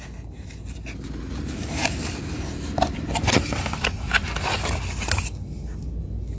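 Cardboard box and a paint brush's card packaging being handled: a run of scrapes and crackling clicks that stop about five and a half seconds in, over a steady low rumble.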